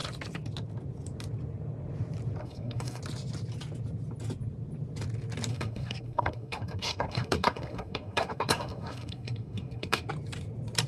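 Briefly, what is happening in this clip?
Clear plastic CD jewel case being handled, opened and shut, with its disc and paper inserts lifted out: irregular light clicks and taps, plastic on plastic and on the table.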